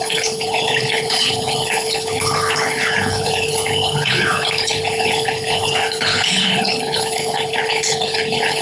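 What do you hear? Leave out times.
Battered eggplant slices (baingani) sizzling as they deep-fry in hot oil in a kadhai, with scattered clinks of a metal slotted spoon against the pan as the pieces are turned. A steady hum runs underneath.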